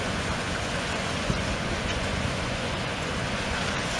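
River rapids rushing over rocks: a steady, even rush of water.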